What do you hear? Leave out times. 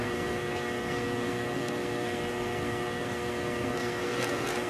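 A steady hum made of several constant tones, with a few faint sharp ticks scattered through it.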